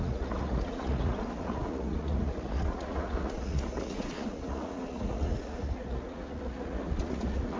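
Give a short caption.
Trek Remedy 8 full-suspension mountain bike riding down a dirt singletrack: knobby tyres rumbling over the ground, with frequent clicks and rattles from the chain and frame over bumps, and wind buffeting the microphone.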